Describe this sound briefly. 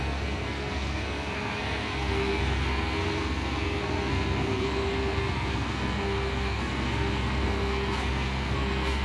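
Engine and machinery of a water weed harvester running steadily.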